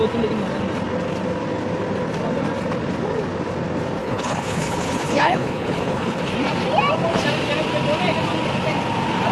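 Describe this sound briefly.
Shopping trolley rolling over a tiled supermarket floor, a steady low rumble under a constant hum.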